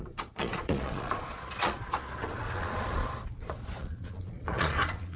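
A wooden door's brass knob latch clicking as the door is opened, then a mesh security screen door being unlatched and pushed open, with a series of sharp clicks and knocks.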